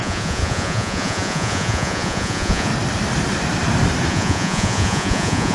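Ocean surf breaking and washing over rocks, a steady rushing noise that swells a little toward the end, with wind buffeting the microphone.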